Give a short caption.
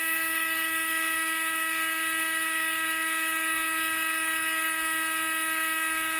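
RC flying wing's motor and propeller heard from the GoPro on board, running at full throttle with a steady whine that holds one pitch. The motor is kept at 100% because the camera's weight penalises the plane.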